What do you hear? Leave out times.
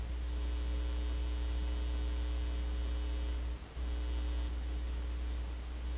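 Steady electrical mains hum with a higher buzz, picked up in the recording.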